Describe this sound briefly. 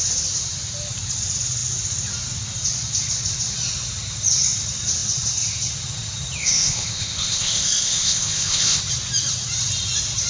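Forest ambience: a steady high-pitched insect chorus over a low rumble.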